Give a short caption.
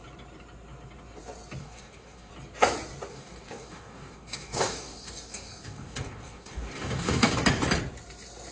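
A flat wire whisk knocking and scraping against a small saucepan while mashed potatoes are whipped.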